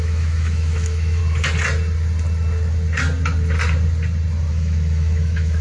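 Hitachi ZX48U mini excavator's diesel engine running steadily under hydraulic load, with a thin steady whine and a few sharp knocks from the bucket and arm about one and a half seconds in and again around two and a half to three and a half seconds in as it digs and lifts mud.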